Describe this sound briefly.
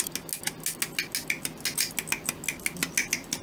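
Hobby side cutters snipping plastic HG 1/144 Gundam Aerial kit parts off their runners.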